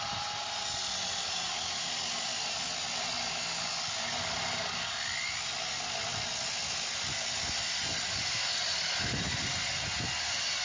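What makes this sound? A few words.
angle grinder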